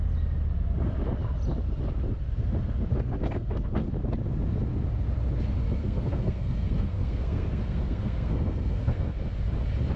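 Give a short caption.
Car driving: a steady low rumble of engine and road noise with wind buffeting the microphone.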